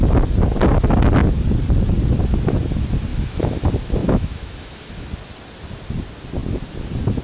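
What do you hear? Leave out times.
Storm wind gusting hard across the microphone, with leaves and branches rustling.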